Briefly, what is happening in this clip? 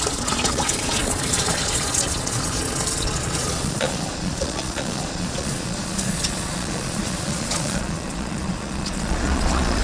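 Water running and splashing, with a few sharp clinks and knocks scattered through it over a steady low hum.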